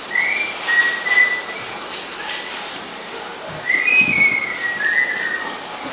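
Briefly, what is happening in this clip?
Havanese puppies whimpering faintly.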